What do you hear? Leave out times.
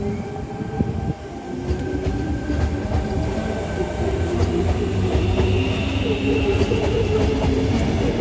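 Sydney Trains Tangara electric multiple unit (sets T24 and T11 coupled) accelerating away.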